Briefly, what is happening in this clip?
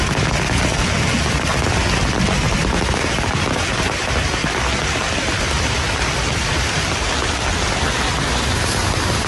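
Heavy rain falling steadily, thick with close drop impacts.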